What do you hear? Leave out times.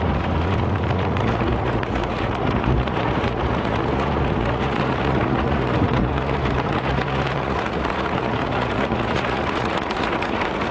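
Heavy rain drumming on a moving car and hissing tyres on a flooded road, heard from inside the car, with a low engine hum that fades in and out.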